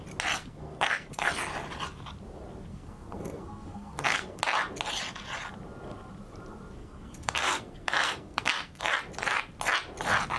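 Metal spoon scraping and scooping coarse raw mango chutney out of a black stone mortar, in quick strokes: a cluster near the start, a few more around four seconds in, and a longer run from about seven and a half seconds in.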